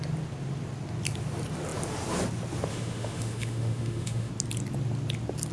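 Someone chewing and biting a soft snack, with scattered wet mouth clicks and the light crinkle of its plastic wrapper being handled, over a low steady hum.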